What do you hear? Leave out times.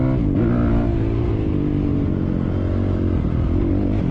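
Enduro motorcycle engine running as the bike is ridden off-road, its pitch rising and falling with the throttle.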